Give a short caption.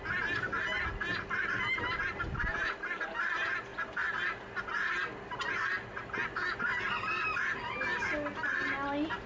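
A flock of guineafowl calling, a dense, continuous chatter of short repeated calls.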